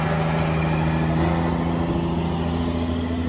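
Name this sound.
tractor engine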